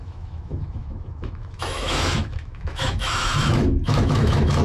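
Cordless impact driver driving self-tapping screws through plywood into the metal truck bed: two runs of about half a second starting about one and a half seconds in, then a quick series of short bursts.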